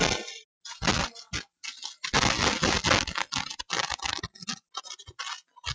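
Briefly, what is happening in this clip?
Harsh crackling, scraping noise that keeps cutting out abruptly to silence and back in, many times over.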